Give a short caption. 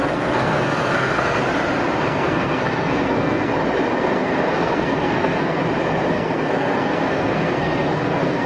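A British Rail Class 57 diesel locomotive approaches and passes, growing louder.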